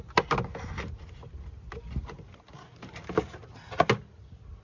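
2010 Honda Civic Hybrid's plastic airbox cover being lifted and the old paper air filter pulled out of the housing. The plastic gives a run of clicks, knocks and rattles, loudest about half a second in and again around three and four seconds in.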